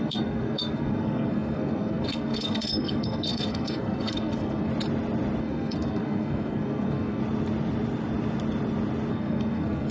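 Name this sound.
metal clinks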